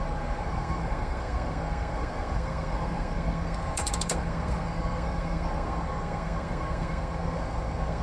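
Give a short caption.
Steady cockpit hum of a parked jet with both engines idling and the APU running, carrying several constant whining tones.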